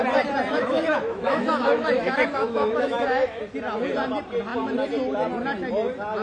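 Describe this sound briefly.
Several people talking over one another, a jumble of overlapping voices with no single speaker standing out.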